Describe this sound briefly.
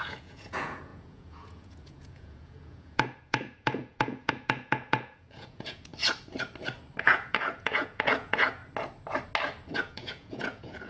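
Pestle pounding in a mortar, pounding fresh shrimp with chilli and herbs.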